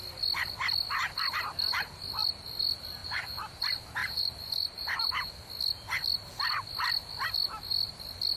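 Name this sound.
insect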